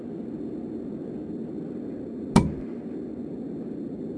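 A single sharp bang about two and a half seconds in, over a steady low rumble.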